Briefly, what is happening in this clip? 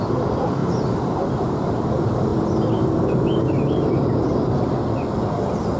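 Airbus A350-900's jet engines idling, heard from a distance as a steady low rumble with a faint hum. Small birds chirp briefly and repeatedly over it.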